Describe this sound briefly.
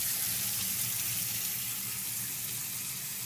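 Water running steadily from a Moen kitchen faucet into the sink.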